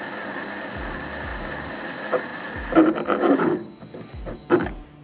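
Cordless drill running a hole saw's pilot bit through a plastic fuel tank, giving a steady high whine that stops about four and a half seconds in. A short burst of noise comes near the end.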